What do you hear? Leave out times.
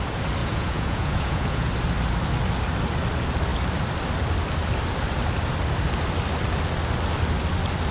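Steady high-pitched drone of insects in the creekside trees.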